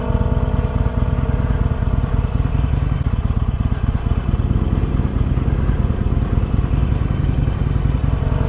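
Harley-Davidson Iron 883 Sportster's air-cooled V-twin engine running at low speed as the bike rolls along, a steady low rumble.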